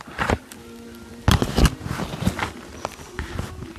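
Handling noise from the camera being moved and set down on a fabric couch: a few short thumps and rustles, the loudest two close together about one and a half seconds in.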